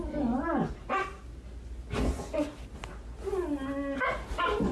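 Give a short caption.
Dogs whining and yowling in long, wavering calls that slide up and down in pitch.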